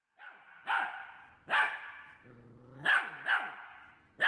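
A puppy yapping at an older dog: five sharp, high-pitched barks, two of them close together about three seconds in, with a low growl between them just before.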